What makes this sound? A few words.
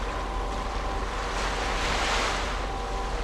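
waves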